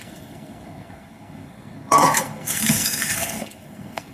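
A sharp metallic clank about two seconds in, as the steel tumbler is set down. About a second of wet stirring follows: a wooden spatula working milk into ground almond paste in a nonstick pan.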